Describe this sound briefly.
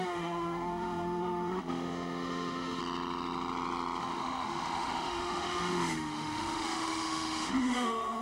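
Rally car engines revving hard through gravel-stage corners, the pitch climbing and dropping again and again with throttle and gear changes. Several different cars follow one another, with abrupt jumps in loudness where one pass cuts to the next.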